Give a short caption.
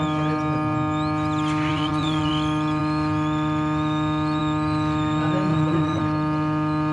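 Hot air rework station blowing steadily on a phone circuit board to heat and desolder the SIM card holder, with a steady electrical hum.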